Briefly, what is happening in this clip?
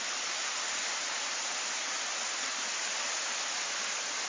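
A tall waterfall falling vertically about 42 metres, its water making a steady, loud rushing hiss.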